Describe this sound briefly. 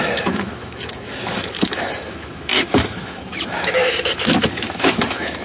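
Irregular knocks and clunks from a big salmon being pushed into a cooler that is too small for it, over the steady hum of a motor.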